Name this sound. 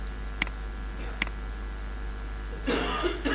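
mouse click, cough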